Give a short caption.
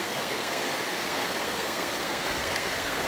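River water rushing over rapids: a steady, even rush of white water.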